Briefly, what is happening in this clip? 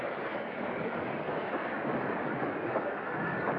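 Train running at speed.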